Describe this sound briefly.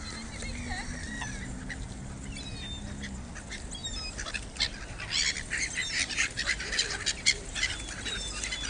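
A flock of water birds, gulls among them, calling.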